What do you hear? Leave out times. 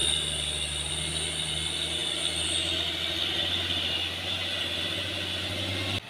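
Loaded heavy truck's diesel engine pulling slowly up a steep grade under load, a deep steady drone growing louder as it passes close.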